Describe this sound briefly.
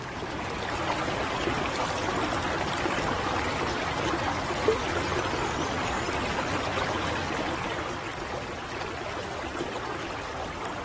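Water rushing over a river weir in a steady, even wash of noise.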